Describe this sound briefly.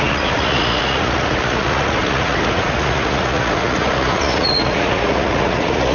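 Steady rush of shallow creek water running over riffles.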